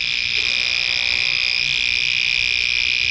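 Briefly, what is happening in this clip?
Homemade reversing buzzer made from an ordinary relay, capacitor and small speaker on 12 V, sounding a continuous high, steady buzz. A couple of brief clicks come late on.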